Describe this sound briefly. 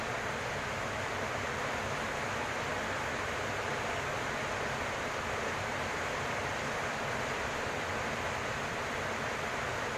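Heavy rain, a loud, steady hiss with no let-up.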